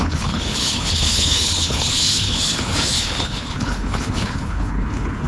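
Nylon fabric rustling as camping kit is stuffed into a stuff sack, loudest for a few seconds about half a second in, over a steady low rumble of road traffic.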